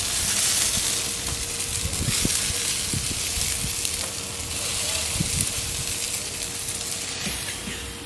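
Chicken sizzling over open flames on a grill, a steady hiss, with a few light clicks and knocks of metal tongs on the meat and grate as the pieces are turned.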